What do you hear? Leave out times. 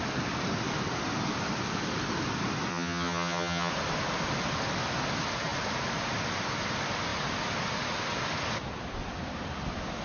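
Shallow mountain creek running fast over stones close by, a steady rushing of water.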